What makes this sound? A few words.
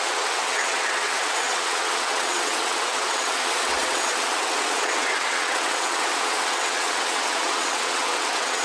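rain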